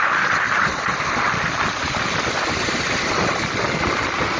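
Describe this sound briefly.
Yamaha motorcycle engine running steadily at road speed, mixed with wind noise from riding.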